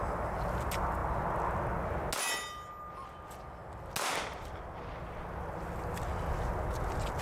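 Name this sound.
pistol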